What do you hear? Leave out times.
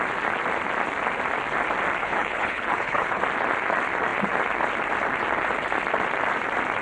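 Concert audience applauding, a dense steady wash of clapping.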